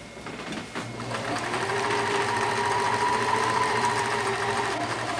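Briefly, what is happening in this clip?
Electric sewing machine running steadily as it stitches a seam through a fabric quilt panel.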